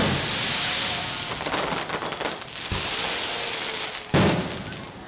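Aerial firework shells bursting: a loud bang right at the start and another about four seconds in, with dense crackling in between that fades toward the end.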